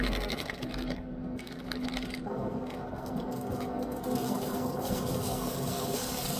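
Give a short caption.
Kubota SVL97 compact track loader's diesel engine running steadily.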